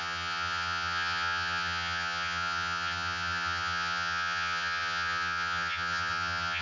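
Quad bike (ATV) engine running steadily some way off, over the even rush of a small forest stream. Two light clicks near the end.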